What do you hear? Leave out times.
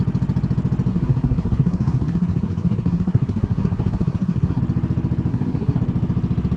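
Small outrigger boat's engine running steadily, with a fast, even low pulse.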